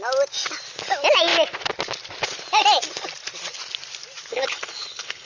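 Children's short, high-pitched exclamations: four or five brief calls a second or so apart, with faint clicks and rustling between them.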